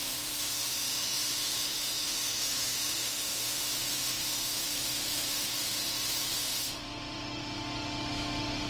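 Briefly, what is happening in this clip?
Compressed-air paint spray gun hissing steadily as it sprays a coat of paint onto a car's hood, swelling and easing as it passes back and forth, over a steady machine hum.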